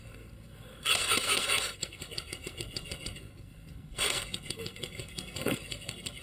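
Beta Project Magpul Tactical AK airsoft electric rifle firing a quick string of about five shots about a second in, then a single shot a few seconds later. A duller pop follows near the end, over a steady low rumble.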